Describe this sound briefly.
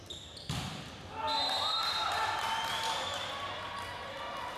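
Volleyball rally.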